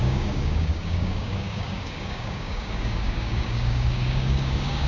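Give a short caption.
Road traffic.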